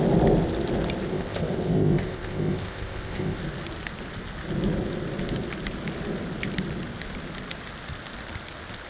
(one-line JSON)
{"title": "Warmbad, South Africa - A Storm while camping", "date": "2016-10-31 21:30:00", "description": "Nokeng Eco Lodge. Equipment set up to record the Dawn Chorus the following day. EM172's on a Jecklin disc to SD702", "latitude": "-25.29", "longitude": "28.46", "altitude": "1059", "timezone": "Africa/Johannesburg"}